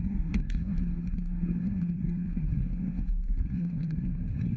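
Mitsubishi Lancer Evo VI rally car's turbocharged four-cylinder engine running hard at speed, heard from inside the cabin, with loose gravel ticking against the underbody. About three seconds in the engine note dips briefly, then climbs again.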